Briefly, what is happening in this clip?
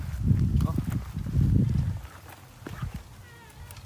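Two low calls from a farm animal.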